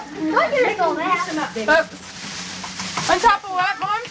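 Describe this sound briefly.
Several people talking over one another, with bursts of hissing, rustling noise.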